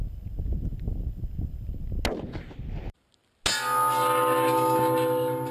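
A bullet strikes a hanging steel plate target with a sudden clang about three and a half seconds in, and the plate rings on with a steady metallic tone that slowly fades. Before the hit, gusty wind noise covers the microphone, with one sharp crack a little past two seconds in.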